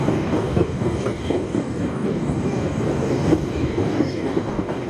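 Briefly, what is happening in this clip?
GO Transit passenger train moving through the station.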